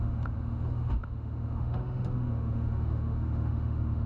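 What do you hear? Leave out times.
Komatsu PC300 excavator's diesel engine and hydraulics working under load, heard from the cab, the engine note rising and falling as the boom swings and the bucket digs. Several sharp knocks and clatters of rock and broken concrete in the bucket cut through.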